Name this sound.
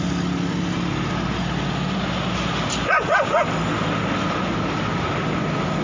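dog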